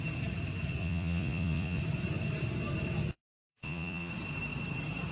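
Steady outdoor ambience: a constant high-pitched drone over a low rumble, broken by a half-second cut to silence about three seconds in.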